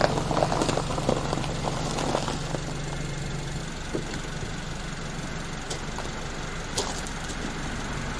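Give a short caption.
SsangYong Tivoli Air SUV moving into a parking spot on snowy gravel, its tyres crunching over snow and gravel while the engine runs.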